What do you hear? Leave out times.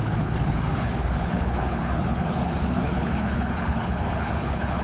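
Diesel engine of a heavily loaded Mitsubishi Fuso tandem-axle truck pulling hard up a steep hill, running steadily and continuously as it comes up and passes close by.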